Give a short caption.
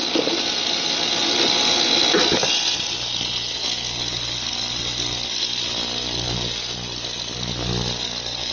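Ultrasonic cleaner running: a steady hiss with a faint buzz from its tank of hot water and Dawn dish soap as it works rust off a hydraulic valve spool and spring. A few light knocks come through.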